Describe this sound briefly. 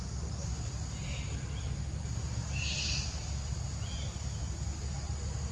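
Outdoor ambience of insects droning on a steady high pitch.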